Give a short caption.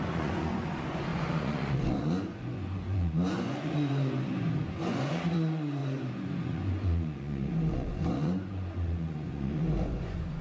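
Toyota Corolla engine and exhaust idling.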